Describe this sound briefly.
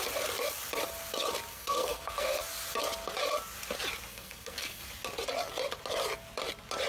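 Metal spatula stirring in a wok, scraping and clicking against the metal in quick, irregular strokes, over the sizzle of chopped garlic frying in oil.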